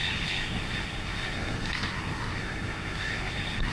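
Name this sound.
eaglet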